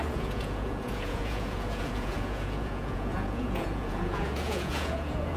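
Restaurant room sound while two people eat: a steady low hum under faint background voices, with a sharp click near the start and a few brief clinks and rustles of food being handled in paper-lined baskets around three and a half to four and a half seconds in.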